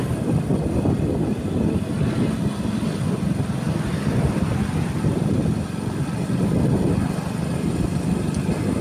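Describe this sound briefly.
A motorcycle running steadily at riding speed, its engine mixed with wind rushing over the microphone and road noise.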